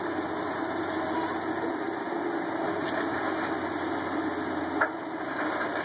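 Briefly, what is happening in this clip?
Caterpillar tracked excavator's diesel engine running steadily, with a few sharp knocks from the debris it is handling.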